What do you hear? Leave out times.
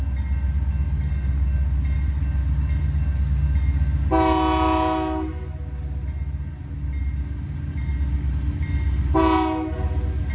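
Union Pacific diesel freight locomotive's air horn sounding for a grade crossing, a chord of several tones.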